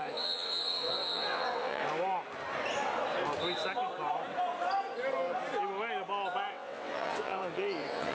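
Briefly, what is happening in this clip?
A basketball dribbling and bouncing on a hardwood gym court during play, under constant crowd and player chatter, with the sound of a large gym hall.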